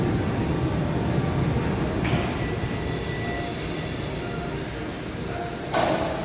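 Overhead crane running: a steady rumble like a rail vehicle, with a few clanks, the loudest near the end.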